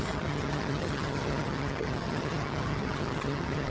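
Steady rush of fast-flowing river water with wind rumbling on the microphone, and one brief click about two seconds in.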